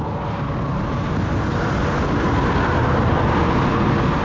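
Jet airliner passing, its engines a steady rumble that swells over the first few seconds and begins to ease near the end.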